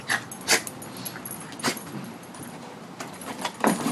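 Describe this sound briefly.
A Siberian husky and a Shiba Inu play-wrestling: scattered short dog noises and scuffling, with sharp clicks throughout.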